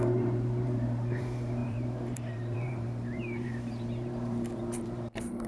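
Single-engine Cessna propeller plane droning overhead, a steady low engine hum. A few bird chirps come through in the middle, with a sharp click about two seconds in.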